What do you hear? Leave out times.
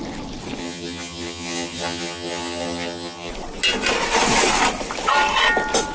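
Wire whisk beating a thick, creamy herb sauce in a wooden bowl.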